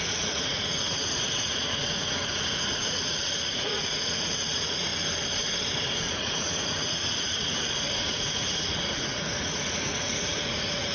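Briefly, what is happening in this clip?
Military transport aircraft engines running: a steady rushing noise with a steady whine.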